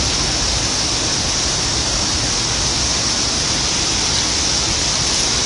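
Steady hiss of falling rain, with a brief high sound about five seconds in.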